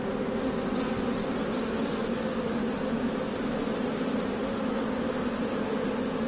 퇴골계곡 꿀벌집 속에 4월18일 into the beehive
...the bees become somewhat disturbed and defensive as the apiarist opens up the hive and removes the combs for inspection...